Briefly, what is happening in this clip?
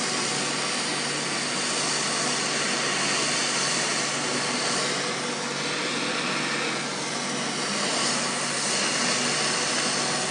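Gas torch flame hissing steadily as it heats a block of hardened steel to anneal it, with a faint steady hum underneath.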